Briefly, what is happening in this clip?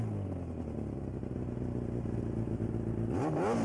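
1994 Kawasaki ZX-9R inline-four idling through a Vance & Hines exhaust with its baffle removed. About a dozen quick throttle blips each rise sharply and fall back to idle, bunched in two runs with a short stretch of plain idle between them. The pipe's tone is somewhat nasal but fairly deep.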